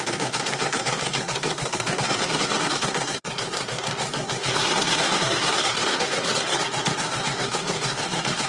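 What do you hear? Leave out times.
CNY E900 computerized embroidery machine stitching out a design: a fast, even needle rattle with the hoop carriage shifting.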